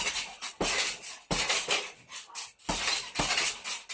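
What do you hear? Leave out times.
Rapid flurries of gloved punches landing on a hanging heavy bag, with the bag's metal hanging hardware on its stand clattering and jingling. The flurries are nearly continuous, with brief pauses between combinations.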